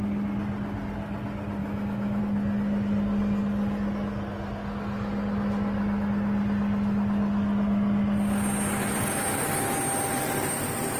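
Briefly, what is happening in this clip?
Jet aircraft turbine noise on the ramp: after a low steady hum.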